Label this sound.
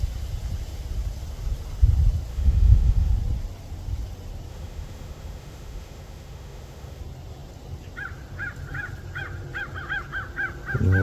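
bird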